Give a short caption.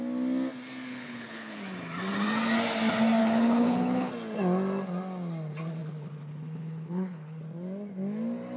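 Rally car engines revving hard, the pitch climbing and dropping with each gear change as the cars accelerate along the stage.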